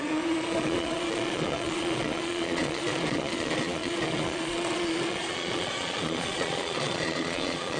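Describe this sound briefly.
Electric hand mixer with twin wire beaters running in a bowl, beating egg yolks into whipped egg whites and sugar for cake batter.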